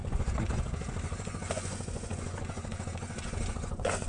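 Small fishing boat's engine running steadily with a low throb, with a few brief clicks or knocks over it, the loudest about three and a half seconds in.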